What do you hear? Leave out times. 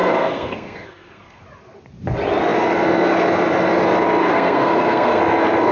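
Electric pressure washer motor running with a steady whine.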